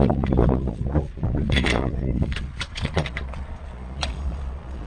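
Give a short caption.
A long click-type torque wrench on car lug nuts: a string of sharp, irregular metallic clicks and ratcheting as it is set on each nut and pulled, checking the torque that the impact wrench put on them. A steady low rumble runs underneath.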